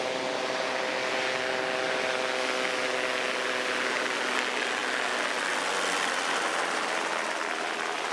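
Small helicopter flying past low, its engine and rotor giving a steady drone whose higher tones fade about halfway through, leaving a lower tone. Surf washes constantly beneath it.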